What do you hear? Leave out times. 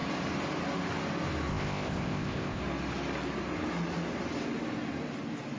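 Street traffic noise from vehicles around a busy station forecourt.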